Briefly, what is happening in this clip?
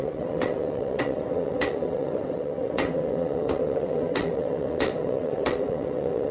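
Hand hammer striking red-hot steel on a small anvil.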